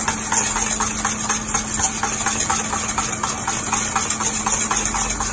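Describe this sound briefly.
Wire balloon whisk beating egg yolks and cooking oil in a stainless steel bowl.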